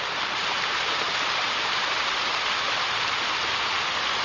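Water from a stepped pyramid fountain splashing down its steps in a steady rush.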